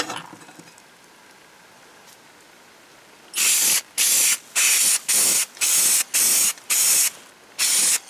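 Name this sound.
spray paint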